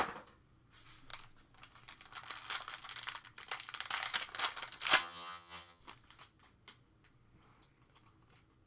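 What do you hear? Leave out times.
Foil Panini Prizm card packs crinkling and being torn open by hand, in several spells of rustling separated by quieter handling. A few sharp knocks come among them.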